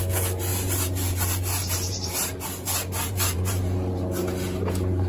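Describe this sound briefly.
A small brush scrubbing lime paint onto a rough plaster wall in many quick, irregular strokes, a dry scratchy rubbing over a steady low hum.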